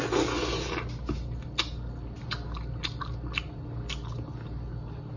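Close-miked eating sounds of a seafood-boil boiled egg, coated in seasoning juice: a wet bite in about the first second, then quieter chewing with scattered small mouth clicks.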